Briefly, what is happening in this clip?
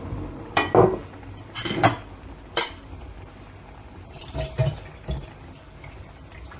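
Kitchenware being handled: several sharp clinks and knocks of utensils or dishes.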